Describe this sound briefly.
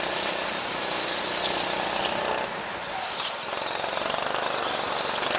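Kart engine heard onboard during a lap.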